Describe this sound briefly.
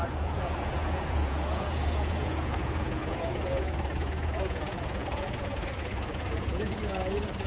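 Street traffic noise: a steady low vehicle engine rumble, with people talking faintly in the background.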